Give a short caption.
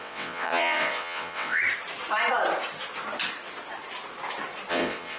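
A leashed detection dog and its handler moving about a bedroom on a hardwood floor during a bed bug search.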